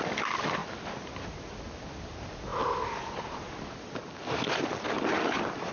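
Footsteps crunching on the forest floor, in two spells of uneven steps with a quieter gap between them. About two and a half seconds in there is a short, falling low tone.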